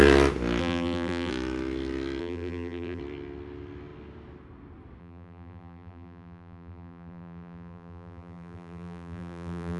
Jacksons Ln, Scarborough, UK - Gold Cup 2020 ...
Gold Cup 2020 ... new comers practice and twins practice ... Memorial Out ... Olympus LS14 integral mics ...
September 2020